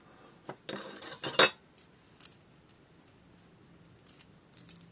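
Metal clamp parts and screws of a sharpening jig being handled on a workbench: a cluster of clinks and knocks about a second in, the loudest near the middle, then a couple of single clinks and a few faint clicks near the end.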